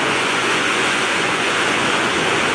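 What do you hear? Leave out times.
Muddy floodwater of a swollen wadi rushing in a steady, loud torrent.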